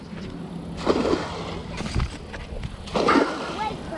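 A monofilament cast net is thrown out and lands on the water with a splash, against outdoor background noise. Brief low vocal sounds come about a second in and again near the end.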